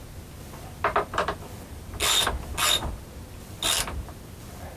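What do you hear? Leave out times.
Husqvarna chainsaw's chain and bar worked by hand while the chain tension is being adjusted. There is a series of short metallic scraping strokes.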